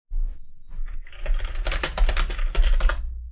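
Typing on a computer keyboard: a quick run of key clicks, then a pause and a louder click near the end, over a low hum.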